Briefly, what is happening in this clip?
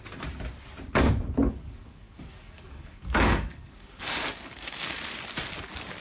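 Doors and a wheelie-bin lid banging shut.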